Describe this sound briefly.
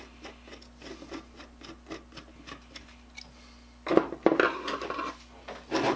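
Clinks, taps and scrapes of a wooden-bodied transitional hand plane and its metal parts being handled and reassembled with a screwdriver on a wooden workbench.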